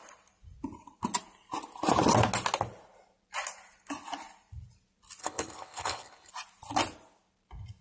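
Hands handling the cardboard packaging and paper instruction leaflet of a small speaker on a wooden desk: irregular rustling and scraping with light knocks, loudest about one and a half to two and a half seconds in.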